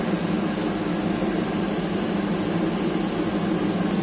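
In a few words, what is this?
fan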